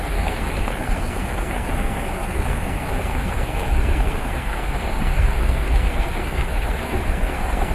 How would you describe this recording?
In the farmland, Traffic Sound, Farmland irrigation waterways, The sound of water, Train traveling through